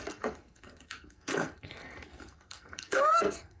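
A pink plastic toy capsule and its wrapped contents being handled and opened: a few sharp plastic clicks and knocks in the first half, with light rustling between. A short voice is heard near the end.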